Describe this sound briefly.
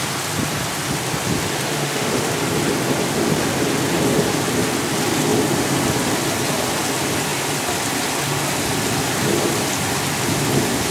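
Heavy rain pouring steadily in a thunderstorm, with a low, uneven rumble of thunder underneath for most of the time.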